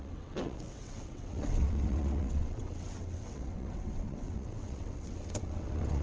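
Car driving, heard from inside the cabin: a steady low engine and road rumble that swells louder twice, with a few sharp clicks.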